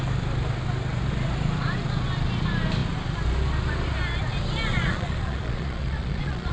Yonghe St., West Dist., Chiayi City - Walking through the traditional market
Walking through the traditional market, Traffic sound, Many motorcycles
18 April 2017, 09:15